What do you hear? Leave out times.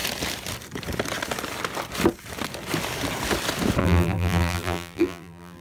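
Crumpled newspaper packing rustling and crackling as hands dig through a cardboard box.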